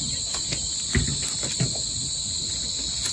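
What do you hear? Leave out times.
Night insects chirping in a steady high chorus, with wood in a campfire crackling and popping several times.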